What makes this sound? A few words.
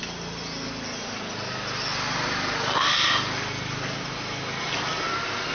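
engine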